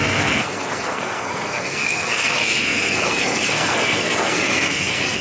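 Dirt bike engine running for under a second, then an abrupt cut to a steady rushing noise of wind on the microphone while riding.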